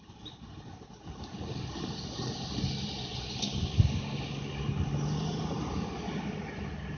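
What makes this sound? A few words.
diesel locomotive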